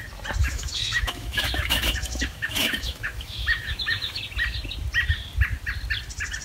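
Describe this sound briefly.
Birds chirping and calling steadily, with a low rumble underneath.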